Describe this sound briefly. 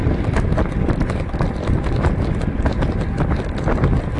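Wind buffeting a bike-mounted 360 action camera's microphone while riding a road bike at speed, over a low rumble of tyres on the road. Many small rattling knocks run through it, from the bike and camera mount jolting over the surface.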